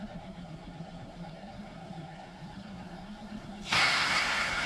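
CPR 2024 steam locomotive standing with a steady low hum, then about four seconds in a loud hiss of released air or steam bursts out suddenly and lasts just over a second before cutting off.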